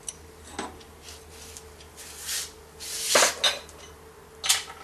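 A few sharp metal clinks and clanks as a machine handwheel is pulled off its shaft and set down, the loudest about three and a half seconds in.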